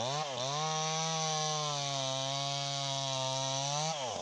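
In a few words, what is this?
chainsaw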